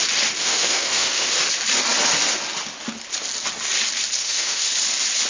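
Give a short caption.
Paper wrapping crinkling and crackling continuously as it is pulled and torn off a hardback book.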